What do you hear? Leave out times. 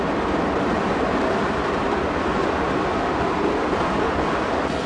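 A train running on rails.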